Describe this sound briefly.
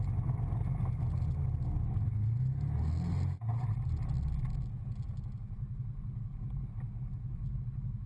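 Off-road 4x4's engine running while driving over rough dirt and gravel.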